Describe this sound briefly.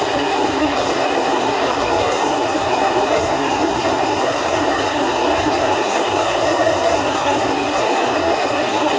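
Starship prototype's Raptor rocket engines: a moderate distant rumble.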